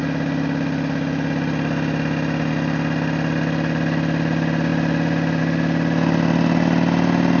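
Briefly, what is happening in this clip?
Harley-Davidson Road Glide's V-twin engine pulling hard under acceleration.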